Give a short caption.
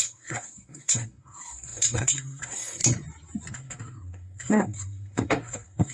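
Fabric and objects being handled on a worktable: irregular sharp knocks, taps and rustles.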